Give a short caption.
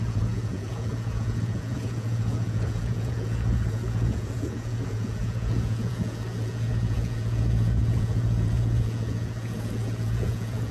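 Motor boat's engine running steadily while cruising, an even low drone heard from on board.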